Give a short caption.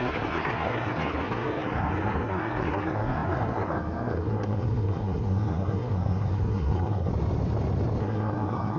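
Wind buffeting the camera microphone on a moving motorcycle, over the low, steady drone of its engine.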